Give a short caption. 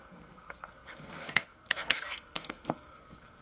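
Sheet of origami paper being folded and creased by hand: short, brisk scraping and rustling bursts as folds are pressed flat, the last ones from a ruler edge run along a crease. A faint steady high hum sits underneath.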